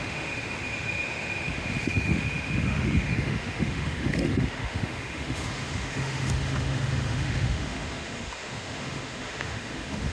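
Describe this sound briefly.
Outdoor ambience with wind rumbling unevenly on the phone's microphone.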